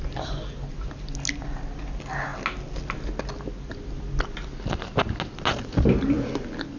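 Close-miked chewing of pizza: quiet mouth clicks and bites scattered through, with a cluster of sharper ones about four and a half to five and a half seconds in.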